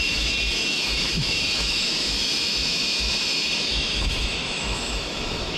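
Cicadas calling in a steady, high-pitched buzzing chorus, swelling a little midway.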